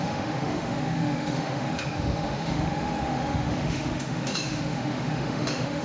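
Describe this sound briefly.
Metal spoons and forks clinking and scraping on ceramic plates and bowls as people eat, in scattered clicks throughout. Underneath runs a steady machine hum with several held tones.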